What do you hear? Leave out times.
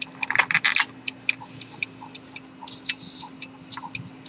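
Rapid, even ticking of a 19th-century French pocket watch's cylinder escapement as the movement runs.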